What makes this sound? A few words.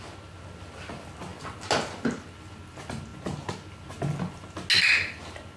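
clicker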